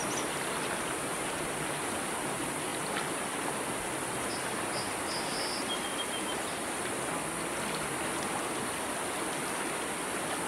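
Steady rush of a shallow mountain trout river flowing over stones, with a few faint high chirps about four to six seconds in.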